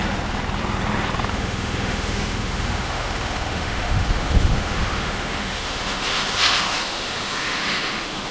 Soundscapes > Urban
Helicopter land at Riverside Methodist Hospital
Helicopter for emergency medical transport equipment EC-130 company name Medflight. Tail number not recorded. Helicopter is landing on pad; engine, blades slowing down. Recorded on ground level about 50 feet away by me on Zoom h1 essential.
aircraft, Helicopter, landing